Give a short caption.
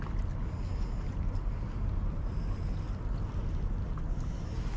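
Steady low rumble of wind buffeting the microphone, with scattered sharp clicks.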